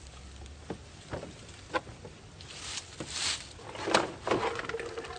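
Handling noises as a chainsaw is taken out of a hard plastic case: several sharp clicks and knocks, a brief rustle, then a few clunks and a short scrape about four seconds in.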